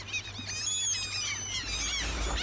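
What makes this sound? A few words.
bird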